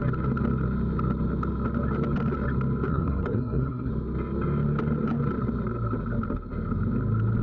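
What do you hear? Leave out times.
2018 Textron Havoc X side-by-side's engine running under load as it crawls over rocks, revs rising and falling again and again. Scattered knocks and clicks from the machine jolting over the rocks.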